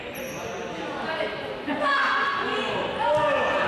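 A ball bouncing on a sports-hall floor amid young people's voices calling out, echoing in the large hall; the voices grow louder about two seconds in.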